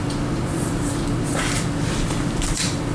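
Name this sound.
card packaging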